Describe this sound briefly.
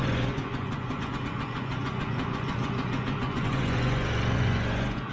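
Vintage 1967 Ski-Doo Olympic snowmobile's small single-cylinder two-stroke engine running, rising and falling in revs as the sled is ridden.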